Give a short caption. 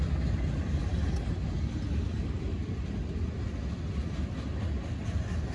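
Steady, loud rumble of steel wheels on rail as a CSX mixed freight train's cars, covered hoppers, tank cars and a boxcar, roll past.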